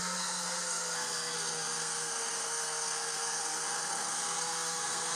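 DeWalt Atomic 20-volt brushless drill in low gear (speed 1) running steadily under load as it drives a 6-inch lag bolt down through stacked 2x4s, two of them pressure-treated, without stalling.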